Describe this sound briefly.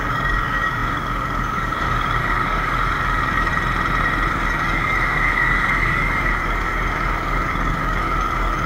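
Boom truck running steadily while its boom holds a utility pole, a steady engine drone with a high hydraulic whine over it.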